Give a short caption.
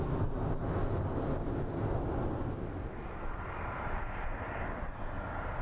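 Airliner's engines as it passes close by: a continuous rush of engine noise with faint whining tones that slowly fall in pitch.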